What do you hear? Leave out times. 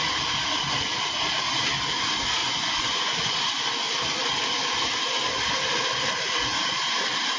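Large belt-driven band saw, powered by a Ruston Hornsby diesel engine, running steadily as a wooden beam is fed through the blade.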